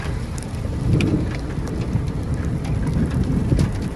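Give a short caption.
Wind buffeting an outdoor microphone: a steady low rush with faint scattered ticks.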